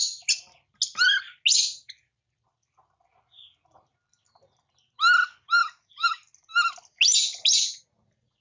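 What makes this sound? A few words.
monkey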